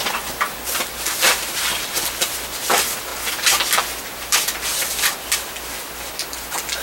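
Scattered light clicks and clatters of toy building pieces being handled and fitted onto a stacked ramp tower, with one sharper knock about two and a half seconds in.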